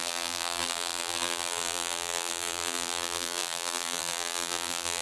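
Steady, even rushing noise of water in torrential rain, unchanging throughout.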